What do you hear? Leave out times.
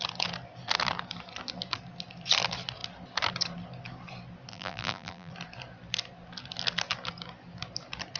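Handling noise close to the microphone: irregular light clicks and taps, some in quick clusters, over a steady low hum.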